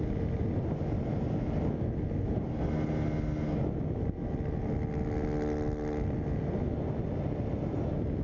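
Suzuki RM-Z250 dirt bike's 250cc four-stroke single engine running at road speed, its note standing out at moments over steady wind rush on the microphone.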